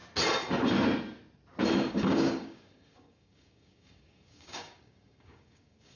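Cast-iron hex dumbbells being set down onto a wooden rack: two loud clattering knocks of iron on wood about a second and a half apart, then a smaller knock a couple of seconds later.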